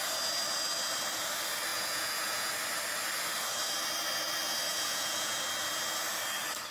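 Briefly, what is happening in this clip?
Craft heat gun blowing steadily, with a faint whine in its rush of air.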